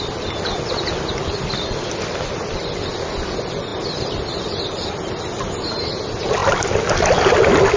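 Steady outdoor river ambience: an even rush of flowing water. From about six seconds in, a louder, uneven rushing noise comes and goes.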